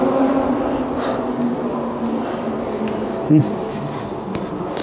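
A steady low hum of indoor background noise, with a short voiced "hmm" about three and a half seconds in.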